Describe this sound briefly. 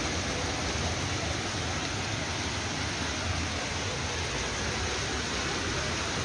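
Heavy rain mixed with hail pouring down in a steady downpour.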